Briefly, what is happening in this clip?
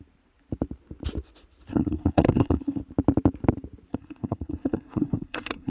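Spruce branches and twigs brushing and scraping against a body-worn action camera and clothing, with footsteps in thin snow.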